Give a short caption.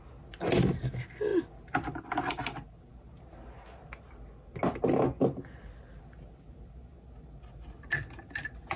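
Small skincare bottles and containers being picked up, moved and set down. There are scattered knocks and clatters.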